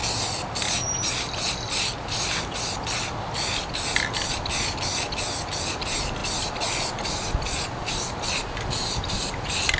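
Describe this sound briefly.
Aerosol spray can of red paint spraying steadily onto the underside of a mower deck.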